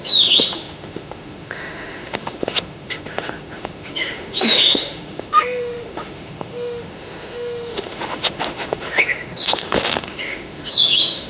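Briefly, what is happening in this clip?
A domestic cat giving a few short meows with a chipmunk held in its mouth.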